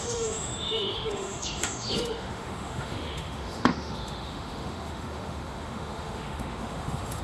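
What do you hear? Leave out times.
A dove cooing in a run of repeated low phrases, with songbirds chirping higher up at times.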